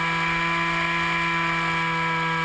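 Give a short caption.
Electric motor and propeller of a Hawk Sky RC plane running steadily in flight, picked up by its onboard camera.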